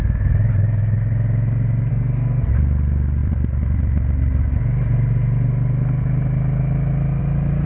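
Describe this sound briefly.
Honda Varadero XL1000's V-twin engine heard from on board while riding.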